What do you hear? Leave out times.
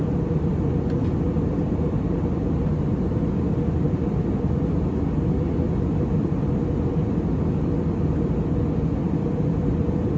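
Steady drone of engines and airflow inside the cabin of an Airbus A320neo airliner in flight.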